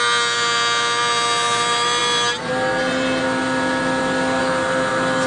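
Bosch router in a Rockler router table running with a faint, steady hum-like whine. The tone shifts abruptly about two seconds in and again near the end.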